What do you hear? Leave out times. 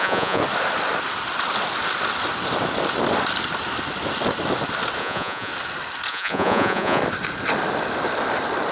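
Road bike rolling along a paved road, heard from an action camera on a moving bike.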